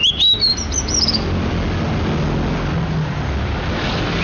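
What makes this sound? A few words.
thrush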